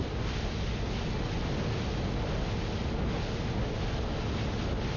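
Steady rush of wind on the microphone mixed with water noise from a motorboat under way.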